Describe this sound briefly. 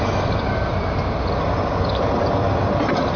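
Diesel-electric railcar (JR East GV-E400) running, a faint steady low engine hum carried from a distance.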